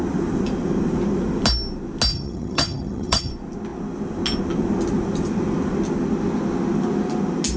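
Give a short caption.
Hand hammer forging hot steel on an anvil.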